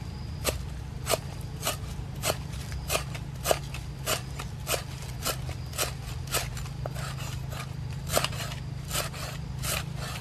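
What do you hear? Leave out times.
Steel cleaver chopping green stalks on a wooden chopping board.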